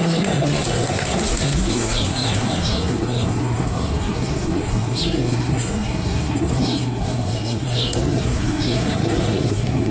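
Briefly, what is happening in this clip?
Domestic pigeons cooing, a dense low murmur of several birds.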